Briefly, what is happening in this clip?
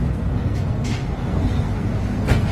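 City bus driving, heard from inside the cabin: a steady low rumble of engine and road, with scattered light rattles and knocks from the vehicle's interior.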